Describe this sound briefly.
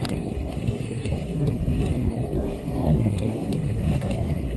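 Downhill mountain bike running fast over a rough dry dirt trail: knobby tyres rumbling over dirt and loose rock while the chain and frame clatter.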